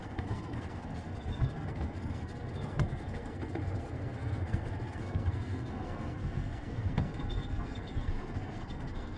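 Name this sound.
miniature train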